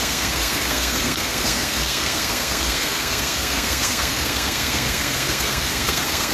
Soundscapes > Nature
RAIN-Samsung Galaxy Smartphone, MCU Light Nicholas Judy TDC
Light rain. Some birdsong.
nature, light, Phone-recording, rain